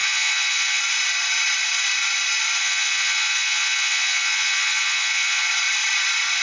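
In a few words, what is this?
lathe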